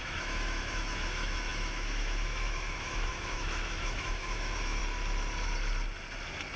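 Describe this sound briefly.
Go-kart engine heard from onboard at racing speed, its pitch rising and falling as the kart accelerates and lifts off for corners.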